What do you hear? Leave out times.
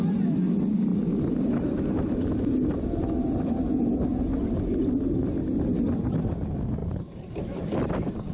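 Steel B&M wing coaster train running along its track at speed: a loud rolling rumble from the wheels, with wind buffeting the microphone.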